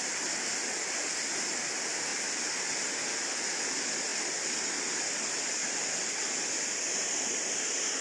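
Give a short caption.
Waterfall.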